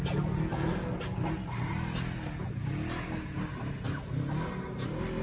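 Off-road vehicle engine revving, the revs rising and falling repeatedly, with wheels spinning as it drives through deep mud.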